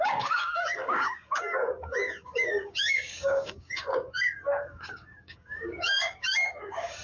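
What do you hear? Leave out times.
A month-old Griffon puppy yelping and whimpering in a rapid string of short, high-pitched cries as it is given a vaccine injection.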